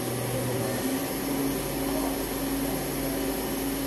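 Samsung SL-25/1000 CNC turning center running, with a steady machine hum. About a second in, one steady tone in the hum gives way to a higher one, which stops near the end.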